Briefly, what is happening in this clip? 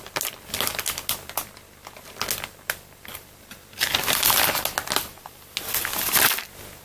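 Thin clear plastic packaging film crinkling in irregular bursts as hands lift the bag and take out the Leberkäse slices, with three louder stretches of crackling.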